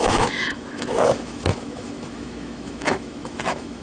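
A few soft, brief rustles and one sharp click from hand embroidery: a needle and thread drawn through fabric stretched in a wooden embroidery hoop.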